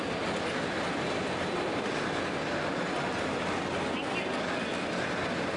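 Loud, steady background din of a crowded place: indistinct voices over a constant rumble, with no single event standing out.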